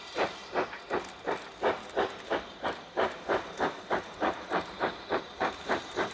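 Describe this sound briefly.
BR Standard Class 9F 2-10-0 steam locomotive 92134 working hard with a goods train.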